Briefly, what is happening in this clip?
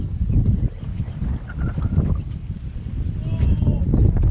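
Gusty wind buffeting the microphone over open sea, a heavy, uneven rumble.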